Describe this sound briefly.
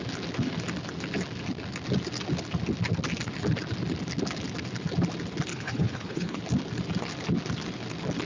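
Rain striking a car's windshield and roof, heard from inside the moving car as a steady wash with many irregular taps.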